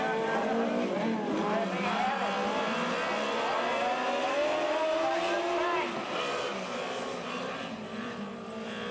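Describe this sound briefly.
Engines of several sportsman-class open-wheel dirt-track race cars at racing speed.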